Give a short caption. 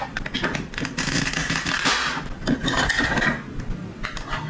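Hard plastic toy cake pieces, a small plate and toy tongs being handled: repeated clicks, taps and scrapes of plastic on plastic.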